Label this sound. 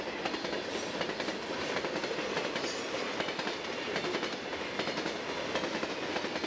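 train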